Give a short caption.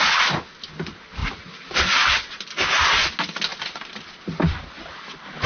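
Straw broom sweeping wooden planks.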